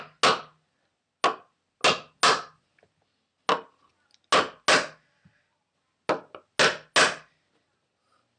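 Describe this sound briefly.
Rubber mallet striking a piece of wood laid over a Neco headset cup, about two dozen sharp knocks in uneven runs with short pauses, pressing the top cup into a scooter's head tube.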